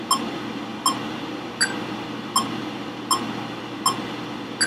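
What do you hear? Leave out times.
Metronome ticking steadily at about 80 beats a minute, keeping time for a high mark time dance drill, over a steady background hiss.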